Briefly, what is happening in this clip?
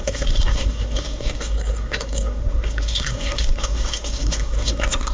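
Close-miked chewing and crunching of mouthfuls of stir-fried instant noodles, with frequent short, sharp mouth clicks and smacks at an irregular pace.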